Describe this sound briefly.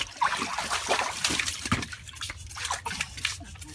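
Shallow water in an inflatable paddling pool splashing and trickling as a toddler swishes and pats it with his hands, in small irregular splashes.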